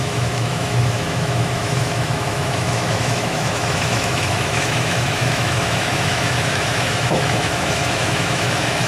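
Shredded cabbage frying in a pan, sizzling steadily as tomato paste thinned with water is poured over it and stirred in with a spatula, with a steady low hum underneath and one short click about three quarters of the way through.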